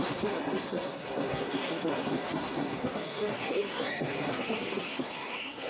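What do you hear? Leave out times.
Freight train hopper wagons rolling past close by: a steady loud rumble and clatter of steel wheels on the rail, with short high-pitched wheel squeals that come and go.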